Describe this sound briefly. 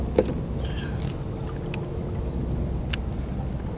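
Steady low hum of a kayak sitting on the water, with scattered small clicks and knocks from fishing gear being handled.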